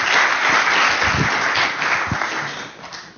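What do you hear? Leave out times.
Audience applauding.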